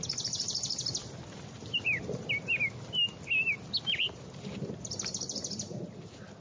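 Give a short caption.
Wild birds singing.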